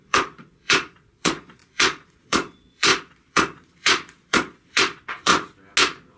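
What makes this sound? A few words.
hammer on anvil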